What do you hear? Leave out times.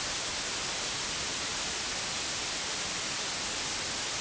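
Steady static hiss from the VHS tape's soundtrack, strongest in the high end, with no other sound audible over it.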